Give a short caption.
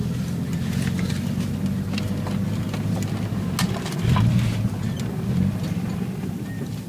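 Car engine running steadily at low speed, heard from inside the cabin as the car rolls slowly along.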